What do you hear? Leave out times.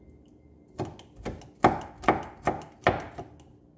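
Chef's knife slicing and chopping garlic cloves on a cutting board.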